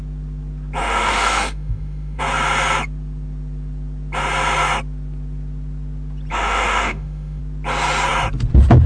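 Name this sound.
barn owl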